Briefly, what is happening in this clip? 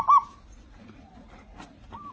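Zebra dove (local Indonesian perkutut) singing in good voice.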